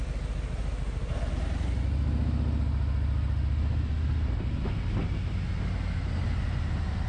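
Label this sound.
motorcycle engine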